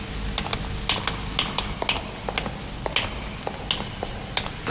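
High-heeled shoes clicking on a concrete floor, a sharp step about every half second with fainter clicks in between.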